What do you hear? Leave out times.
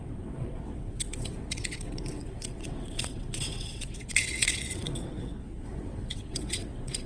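Light clicks, taps and rustles of fingers handling a small die-cast toy vehicle and its moving parts, coming in scattered clusters.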